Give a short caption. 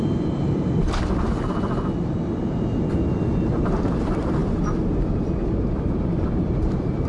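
Cabin noise of an Airbus A330 rolling along the runway and taxiway after landing: a steady low rumble.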